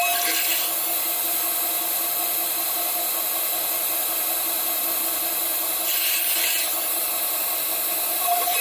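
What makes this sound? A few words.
CNC router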